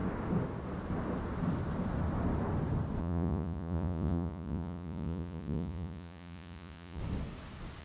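Thunder rumbling in a long low roll over steady rain, dying away in the second half.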